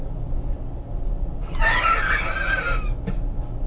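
A man's breathy, high-pitched laugh of excitement, lasting just over a second about halfway in, followed by a faint click.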